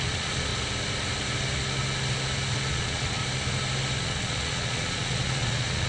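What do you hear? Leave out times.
Cirrus SR22's six-cylinder Continental engine and propeller droning steadily in flight, with a constant hiss of rushing air.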